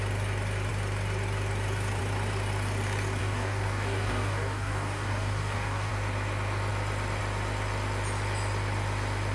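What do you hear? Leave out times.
Diesel injection pump test bench running steadily, its drive turning a diesel injection pump being set up, with a strong steady low hum and even mechanical noise.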